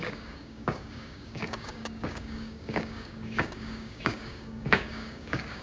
Sound effects > Human sounds and actions
Sound of Walking Steps.